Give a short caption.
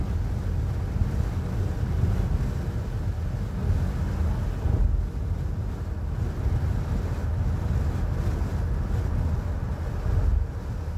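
Steady low rumble of a car's engine and tyres on the road, heard from inside the cabin while cruising on a motorway.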